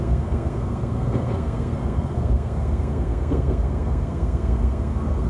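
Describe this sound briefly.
AN-8800 series diesel railcar running along the line, heard from inside the cab: a steady low rumble of engine and wheels on the rails.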